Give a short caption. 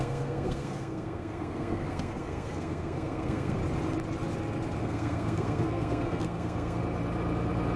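Mercedes-Benz Citaro single-deck bus under way, heard from inside the passenger saloon: the diesel engine's low drone rises and falls in pitch as the bus accelerates and eases off, over road noise, with a few brief knocks and rattles.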